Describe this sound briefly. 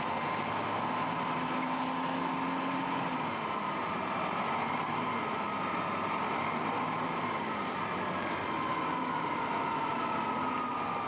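Detroit Diesel Series 50 diesel engine of a 1996 Nova RTS transit bus heard from on board while driving.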